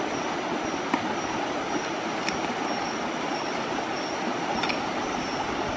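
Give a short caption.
Shallow rocky stream running steadily.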